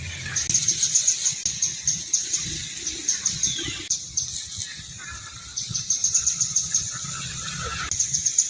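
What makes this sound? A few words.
wildlife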